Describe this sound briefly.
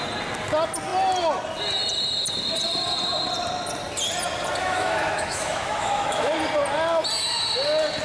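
Basketball game on a hardwood gym floor: balls bouncing, sneakers squeaking, and indistinct shouts from players and onlookers, echoing in the large hall.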